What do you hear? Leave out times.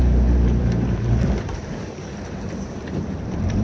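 Motorboat engine running steadily, with wind buffeting the microphone.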